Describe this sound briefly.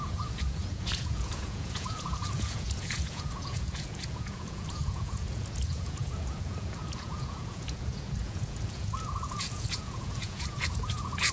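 Short, wavering animal calls repeat irregularly over a steady low rumble, with scattered sharp clicks.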